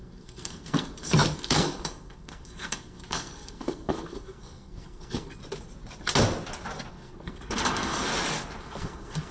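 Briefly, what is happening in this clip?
A large cardboard shipping box being unboxed: scattered sharp snaps and knocks as the plastic packing straps are cut and pulled free.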